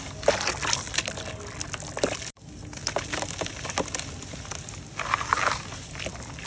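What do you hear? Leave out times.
Chunks of dried mud crumbled by hand over a bowl of muddy water: crisp cracking and crunching of the breaking clumps, with wet sloshing and pieces splashing into the water.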